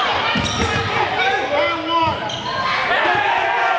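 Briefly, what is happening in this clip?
Basketball bouncing on a hardwood gym floor, with several sharp thuds, under constant overlapping shouts and voices of players and spectators in a large echoing gym.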